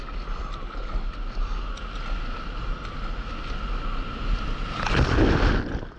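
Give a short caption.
Ocean surf rushing around a paddleboard while wind buffets the board-mounted camera's microphone in a steady low rumble, with a faint steady whistle throughout.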